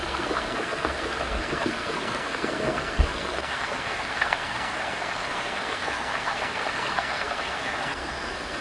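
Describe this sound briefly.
Shallow rocky stream running steadily, an even rush of water with a couple of faint knocks.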